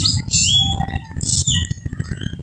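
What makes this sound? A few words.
birds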